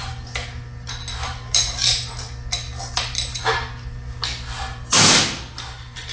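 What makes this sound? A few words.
power tool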